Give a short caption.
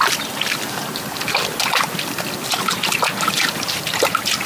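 A dog playing in a shallow muddy puddle, its paws and muzzle splashing and sloshing the water in irregular bursts of splashes.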